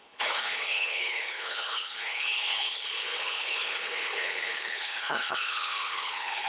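Electric power saw starting abruptly and cutting wood, with a whining blade. Over the last few seconds its pitch falls steadily as the blade winds down.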